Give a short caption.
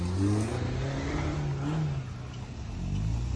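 Engines of off-road 4x4 SUVs, a Maruti Gypsy and Mahindra Boleros, pulling up a rough dirt track, revving up and easing off several times.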